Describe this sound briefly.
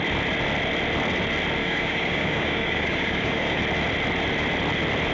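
Align T-Rex 500 electric RC helicopter in flight, recorded from on board: a loud, steady motor and gear whine with one constant high tone and one lower tone over the rush of the spinning rotor.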